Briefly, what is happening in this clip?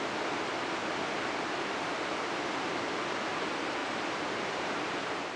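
Rushing water of a river and its creeks.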